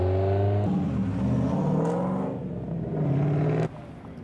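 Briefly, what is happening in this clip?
Cars accelerating hard past one after another, engines revving.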